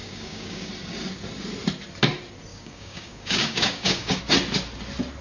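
Utility knife scoring along a curved line in thin 6 mm bendable gypsum board, a low scraping rasp, with two sharp clicks a little after one and a half seconds in. About three and a half seconds in comes a quick run of cracks and rasps as the cut piece is snapped and pulled free of the sheet.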